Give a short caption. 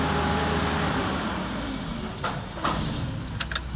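Front-loader garbage truck's diesel engine running.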